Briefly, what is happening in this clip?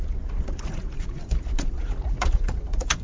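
A freshly landed conger eel thrashing in the bottom of a small boat.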